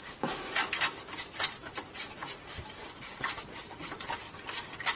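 A ringing metal clink struck on the old steel bicycle frame fades out over about the first second, leaving one thin high tone that lingers for about three seconds. Then come a few faint small clicks of hands and a tool working the seat-tube clamp bolt.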